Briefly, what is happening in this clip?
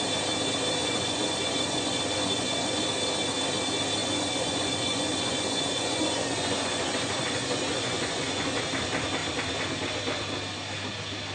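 Electrolux EWF9042R7WB front-loading washing machine spinning its drum at high speed with a steady whine.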